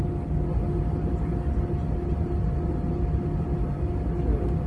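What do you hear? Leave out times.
Airbus A320 cabin noise from a seat over the wing: the jet engines run steadily at low taxi power, a constant hum and rumble with a held drone on top, not yet spooling up for the takeoff roll.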